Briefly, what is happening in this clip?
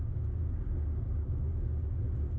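An Audi car being driven, its engine and tyres making a steady low rumble that holds unchanged throughout.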